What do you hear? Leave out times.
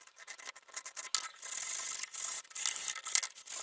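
Rust being scrubbed off a metal part of an old breast drill.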